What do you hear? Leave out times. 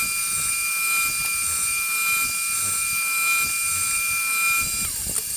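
Table saw running with a steady high whine and hiss while the sled is pushed through it to cut a shallow groove for T-track.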